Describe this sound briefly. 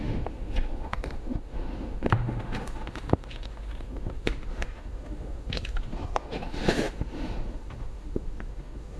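Close-up mouth sounds of eating soft cream sponge cake.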